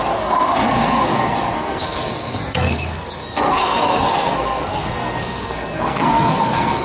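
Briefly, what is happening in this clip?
Racquetball rally.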